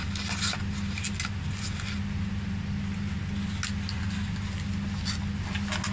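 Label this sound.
paper pages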